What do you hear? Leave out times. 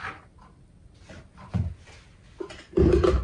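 Silicone spatula scraping thick soap batter off a stick blender's head, soft rubbing and scraping sounds.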